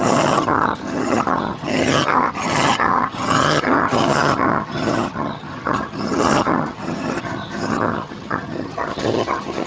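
Raccoon trapped in a wire cage trap growling over and over, in harsh bursts about two a second.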